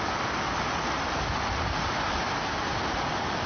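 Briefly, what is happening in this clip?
Heavy hurricane rain and wind: a steady hiss with a low rumble underneath.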